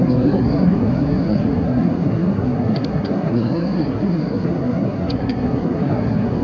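Steady low rumble of ocean surf. Over it, thin high bird calls come six times, each a short whistle sliding slightly upward, with a few sharp high ticks between them.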